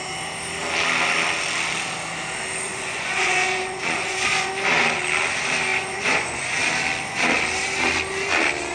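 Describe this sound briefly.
Mikado Logo 480 electric RC helicopter in flight.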